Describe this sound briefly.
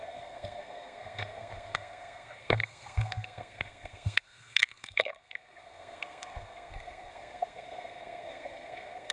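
Underwater sound through a GoPro's waterproof housing in a waterfall's plunge pool.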